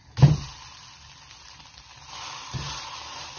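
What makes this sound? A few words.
frying pancake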